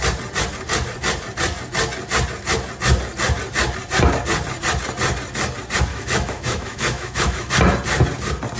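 Peeled raw cassava root grated on a stainless steel box grater: a steady run of scraping strokes, about four a second, with two louder strokes near the middle and towards the end.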